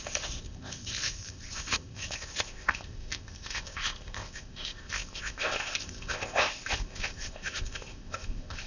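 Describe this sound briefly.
Origami paper rustling and crinkling as hands fold and press down its creases: a faint, continuous run of small crackles and taps.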